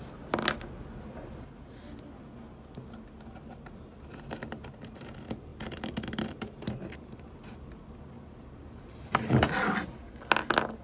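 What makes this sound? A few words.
awl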